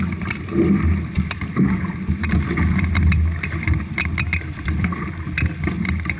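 Paddles of a four-person stock racing canoe pulling hard and splashing at a fast stroke rate, with water rushing along the hull. A scatter of sharp knocks and splashes, several close together just past the middle.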